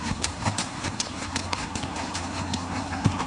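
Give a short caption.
A horse's hooves cantering on an arena's sand footing, a run of hoofbeats.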